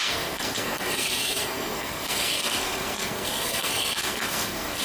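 A small metal-tined rake scraping through a short-haired cat's coat on a doormat in a series of rasping strokes, starting with one sharp, loud scrape.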